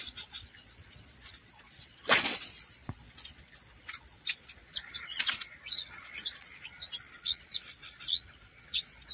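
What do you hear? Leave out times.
A steady, high-pitched chorus of insects droning.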